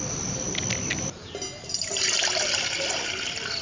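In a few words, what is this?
pouring water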